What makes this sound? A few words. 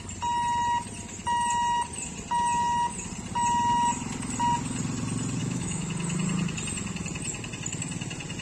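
level crossing alarm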